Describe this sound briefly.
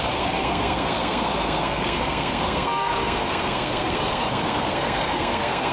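City street traffic on a wet road: a steady hiss of tyres and engines that swells as vehicles pass.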